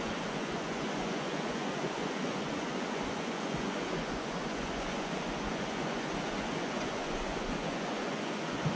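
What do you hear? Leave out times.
A fast mountain trout creek rushing over a riffle: a steady, even rush of water.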